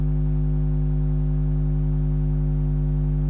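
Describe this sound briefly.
Steady electrical hum, a strong low tone with several evenly spaced higher tones above it, unchanging in pitch and level; nothing else is heard.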